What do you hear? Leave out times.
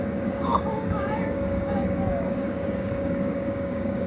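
Inflatable bounce house's electric blower fan running steadily.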